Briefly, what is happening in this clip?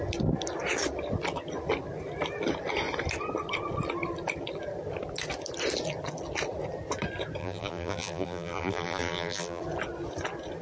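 A person eating chicken curry and roti by hand, close to the microphone: chewing and wet smacking mouth sounds, with the squish of roti torn and dipped in gravy. These come as many short, irregular clicks.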